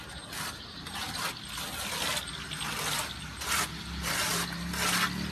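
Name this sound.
plastering trowel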